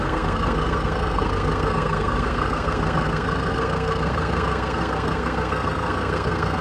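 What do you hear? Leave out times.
Lift truck (forklift) engine running steadily at idle, with a steady whine over the hum.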